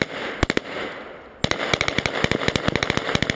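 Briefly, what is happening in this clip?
Heckler & Koch MP5 submachine gun firing on full auto.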